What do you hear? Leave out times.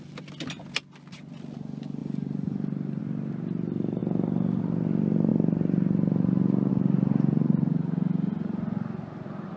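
V-22 Osprey tiltrotor flying past overhead.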